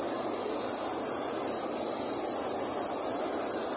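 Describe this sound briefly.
Water pouring over a low weir into a pool: a steady rush of falling water.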